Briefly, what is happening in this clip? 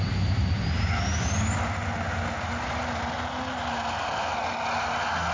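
Twin-turbo Chevy pickup's engine rumbling at the starting line with a steady high turbo whistle.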